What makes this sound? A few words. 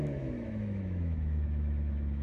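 car engine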